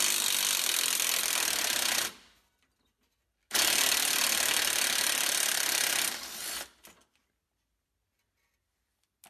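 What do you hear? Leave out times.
Cordless impact driver hammering on an 18 mm nut at the base of a rear shock absorber until the nut comes off.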